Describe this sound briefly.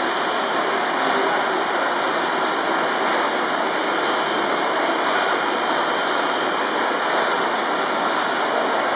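1878 Godard & Massey compound rotative beam engine turning over without steam, heard as a steady, even rushing hiss with no distinct beats.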